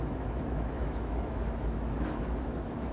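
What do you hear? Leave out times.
Canadian Pacific GE ES44AC diesel locomotives and a string of tank cars rolling past.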